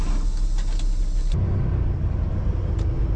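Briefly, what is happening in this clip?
Diesel engine of a Peterbilt semi-truck running steadily.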